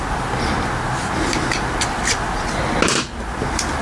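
Small metal clicks of a pin-tumbler lock cylinder being handled and reassembled, with one sharp click about three seconds in, over a steady background hum.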